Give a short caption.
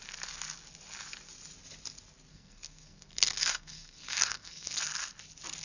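Dry soap curls being crushed and broken: irregular crispy crunches and crackles, some loud and clustered, with quieter stretches between.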